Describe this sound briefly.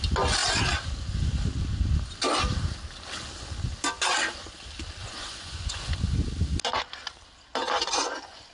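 Spiced mutton pieces sizzling on a hot tawa.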